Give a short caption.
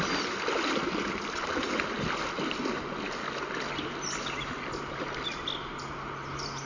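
Creek water running over rocks.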